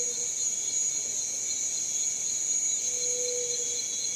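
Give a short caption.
Tropical forest ambience.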